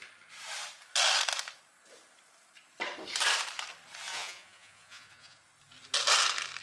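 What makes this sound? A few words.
pouring kibble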